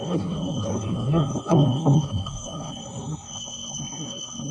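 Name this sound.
whine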